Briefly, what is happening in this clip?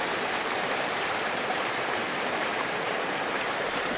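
Shallow creek water flowing over rocks, a steady rushing.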